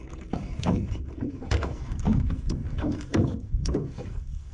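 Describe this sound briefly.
Water slapping against a small fibreglass boat's hull, with irregular knocks and handling noises from a landing net and a rockfish being worked on the deck as it is unhooked.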